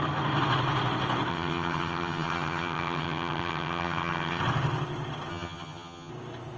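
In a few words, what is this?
hand tool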